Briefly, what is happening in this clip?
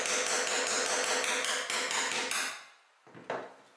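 Rapid light hammer taps on a wooden-handled tool held against a plywood subfloor, knocking down raised screw-hole bumps.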